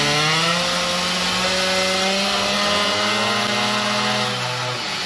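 Two-stroke Sachs 503 moped engine, tuned with a Polini 75 (65 cc) kit, running at full throttle on a roller dyno. Its pitch climbs steadily as the revs build for about four and a half seconds, drops off, then starts rising again at the very end.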